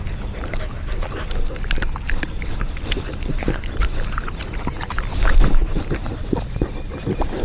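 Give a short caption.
A dog breathing close to the microphone.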